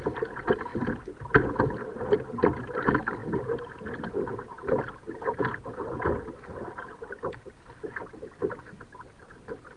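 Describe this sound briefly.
Kayak being paddled: paddle strokes splashing in the water, with many irregular small knocks and clicks.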